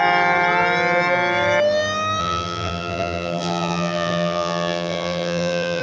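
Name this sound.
siren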